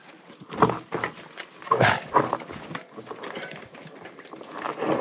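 Irregular knocks, rattles and rustling from a loaded fatbike moving over rough forest ground.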